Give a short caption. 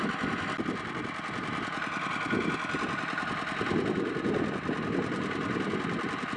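Single-cylinder diesel engine of a two-wheel walking tractor running steadily with a rapid knocking beat. The tractor is bogged in deep paddy mud with a loaded rice trailer behind it.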